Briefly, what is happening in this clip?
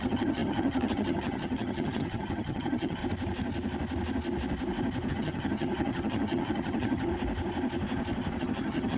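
O-scale model steam train running along the track, heard close up from a camera riding on it: a loud, steady rolling and gear noise.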